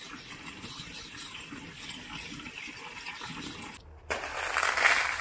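A kitchen tap runs steadily into a plastic tub of gas-fireplace rocks and soapy water in a stainless steel sink, overflowing to flush the suds out. The pouring stops abruptly about three and a half seconds in, and a louder, rougher noise takes over near the end.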